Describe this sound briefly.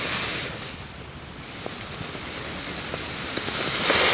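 Rushing, rustling noise inside a tent.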